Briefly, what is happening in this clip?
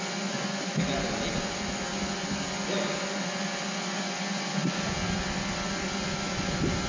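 Steady hiss and hum of a large sports hall, with faint voices in the background.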